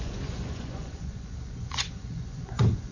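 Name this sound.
show soundtrack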